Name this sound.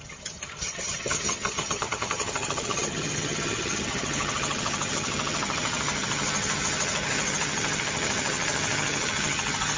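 diesel engine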